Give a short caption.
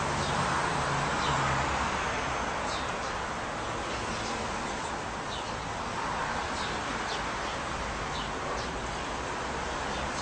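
Outdoor street ambience.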